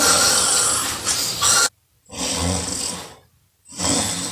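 Exaggerated, acted snoring: three long, rasping snores with short silences between them, the first the longest.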